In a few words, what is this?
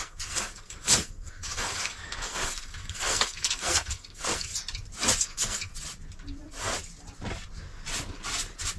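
knocks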